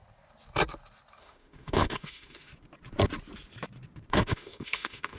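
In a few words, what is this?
paper punch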